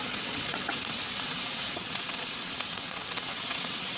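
Butter, garlic and jalapenos sizzling in a hot cast iron skillet: a steady hiss full of small crackles, with a few sharper clicks in the first second.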